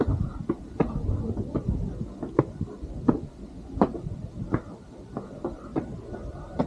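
Footsteps at an even walking pace, about one step every three quarters of a second, over a low background rumble.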